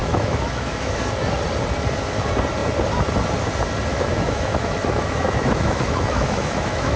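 A boat's engine running steadily, with wind and water noise.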